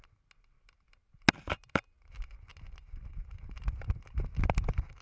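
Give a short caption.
A GoPro in its housing on a miniature schnauzer's harness, jostled and rubbed as the dog moves, giving irregular low thumps and rattles.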